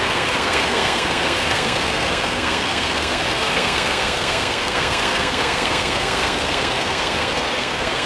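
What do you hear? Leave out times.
Heavy rain beating on a moving truck's cab, heard from inside as a steady, even hiss, with the truck's low running noise beneath it.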